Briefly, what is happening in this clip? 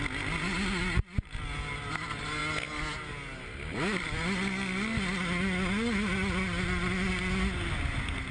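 Yamaha YZ125 two-stroke motocross engine under riding load on a dirt track, heard from the bike itself: the revs waver.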